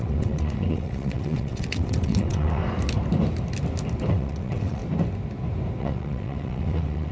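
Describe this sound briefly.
Running noise heard from inside a limited express electric train car: a steady low rumble of the wheels on the rails.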